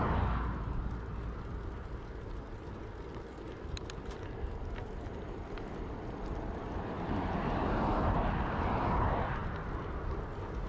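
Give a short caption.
Motor vehicles passing a cyclist on a road, each swelling up and fading.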